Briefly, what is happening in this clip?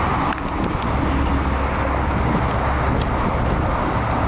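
Steady vehicle rumble mixed with wind noise on the microphone.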